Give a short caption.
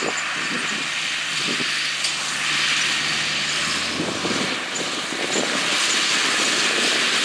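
John Deere 4960 tractor's six-cylinder turbo diesel engine running under load while pulling a 16-row corn planter, a steady engine drone with a high hiss and whine that grows gradually louder as the tractor comes closer.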